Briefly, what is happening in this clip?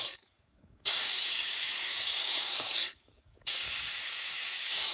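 Handheld steam cleaner jetting steam through a brush nozzle.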